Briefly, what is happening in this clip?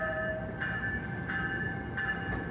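NJ Transit train departing.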